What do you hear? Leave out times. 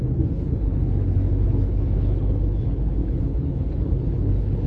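Steady engine hum and road rumble of a vehicle travelling along a road.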